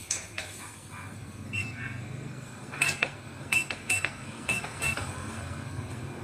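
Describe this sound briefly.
Control panel of an LED light-therapy face machine beeping as its buttons are pressed to start the red-light treatment.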